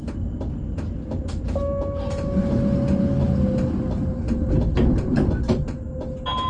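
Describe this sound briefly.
Inside a city tram's cab: a steady low rumble with scattered clicks and rattles.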